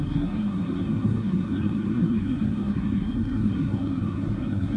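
Steady low rumble of a car driving along a paved road, tyre and engine noise heard from inside the cabin.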